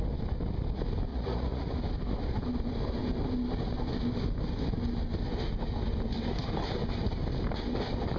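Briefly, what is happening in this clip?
Heavy wind buffeting on the microphone over the running noise of a moving passenger train, heard from its open door.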